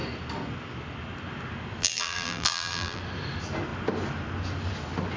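Metal tool clanking against the mower's steel frame while the oil drain plug is tightened: a few light clicks, then two sharp ringing metallic clanks about half a second apart midway.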